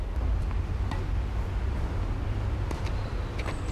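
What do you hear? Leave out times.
Tennis ball struck by racket strings during a rally.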